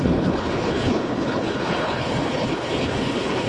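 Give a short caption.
Ontario Southland Railway FP9u diesel locomotives hauling a freight train past, a steady rumble of engines and rolling cars.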